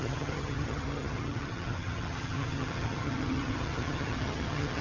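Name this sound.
traffic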